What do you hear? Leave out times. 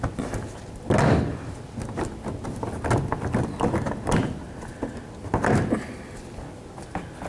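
Plastic push clips being gripped with cutters and pulled out of a 2004 Buick LeSabre's plastic lower splash shield: irregular sharp clicks, snaps and light knocks of plastic and metal tool.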